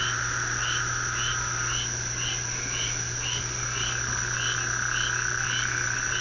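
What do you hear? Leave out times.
Night chorus of insects and frogs.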